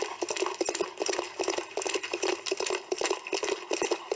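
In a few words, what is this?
clattering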